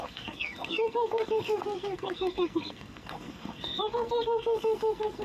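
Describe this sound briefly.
A chicken calling over and over.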